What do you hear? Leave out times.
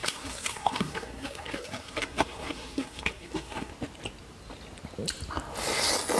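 Close-miked eating by hand: wet squelching of fingers mixing rice with pork curry, chewing and lip smacks as a string of short clicks.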